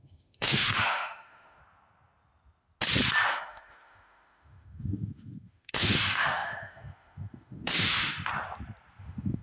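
Four suppressed shots from an AR-15-type Special Purpose Rifle on a bipod, fired singly about two to three seconds apart, each a sharp report with a short fading tail.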